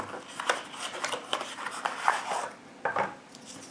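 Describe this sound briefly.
A cardboard ammunition box being opened and its tray of 20 rifle cartridges slid out.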